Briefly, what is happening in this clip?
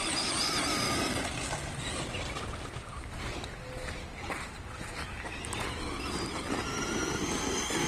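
Brushed electric motor of a Traxxas Stampede RC monster truck whining up and down in repeated bursts of throttle, with its tyres crunching over dirt.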